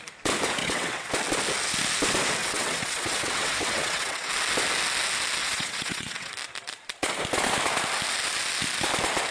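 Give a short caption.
Consumer 1.4G aerial fireworks going off in rapid volleys of sharp bangs and pops, with dense crackling.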